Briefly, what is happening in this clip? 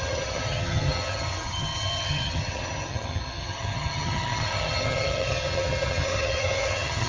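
Electric RC helicopter on Trex 450 mechanics (3S pack, 40A ESC): the brushless motor, gears and rotor whine steadily at several pitches.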